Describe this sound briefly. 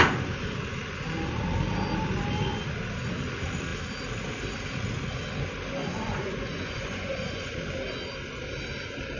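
Hitachi hydraulic excavator's diesel engine running under load, its note wavering as the machine works and slowly easing off.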